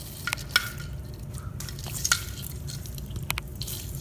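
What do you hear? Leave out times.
Artificial Christmas tree branches rustling and ornaments clinking lightly as a kitten clambers about inside the tree: a scatter of sharp clicks and short rustles over a steady low hum.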